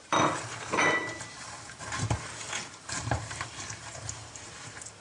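Wooden spatula stirring pecans through thick sugar syrup in a stainless steel saucepan: two sharp knocks against the pan in the first second, then softer scrapes and a couple of lighter clicks.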